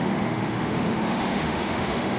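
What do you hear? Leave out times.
Several quarter midget race cars' single-cylinder Briggs & Stratton Animal engines running flat out together in a pack, a continuous buzzing drone that swells and eases as the cars come past and move away around the oval.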